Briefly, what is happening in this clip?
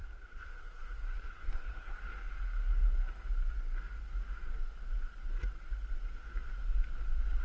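Wind buffeting the microphone of a camera moving downhill with skiers.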